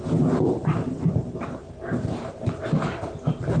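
Three-month-old Airedale Terrier puppies play-wrestling, with a run of about ten short puppy vocal noises that stop near the end.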